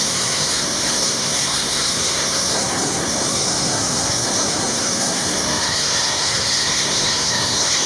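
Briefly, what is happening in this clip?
A-10 Thunderbolt II's turbofan jet engines running on the flight line.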